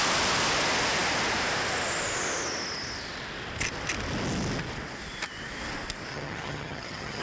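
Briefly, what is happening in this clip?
Onboard sound of a high-power rocket flight on a CTI J285 motor.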